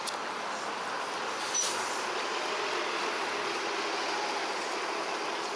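An elevated subway train rumbling over the steel viaduct above a busy street, a low drone that swells through the middle, over steady traffic noise. A short sharp click about one and a half seconds in.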